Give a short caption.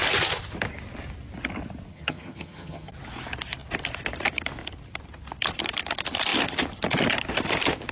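Clear plastic blister packaging on a cardboard toy card crinkling and crackling as hands bend it and pull it open.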